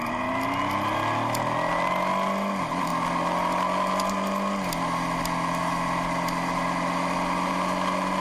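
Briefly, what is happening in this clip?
Triumph Street Triple's three-cylinder engine on the road.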